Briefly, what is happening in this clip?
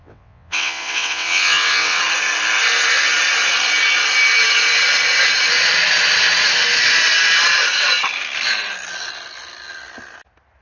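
Ryobi cordless circular saw cutting through a wooden post.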